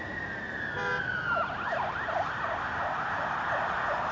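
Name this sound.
siren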